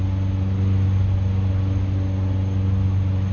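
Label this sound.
lawn mower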